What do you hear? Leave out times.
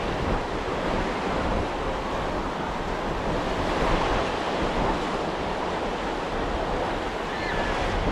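Ocean surf washing onto a sandy beach, a steady wash that swells now and then as waves break, with wind rumbling on the microphone.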